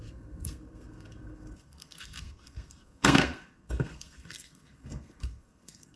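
Raw sea perch fillets being handled on a wooden cutting board: small wet squishes and clicks, with one loud short knock about two and a half seconds in and a smaller one just after.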